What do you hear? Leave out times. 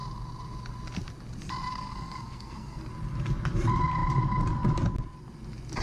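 LEGO Mindstorms EV3 TRACK3R robot running.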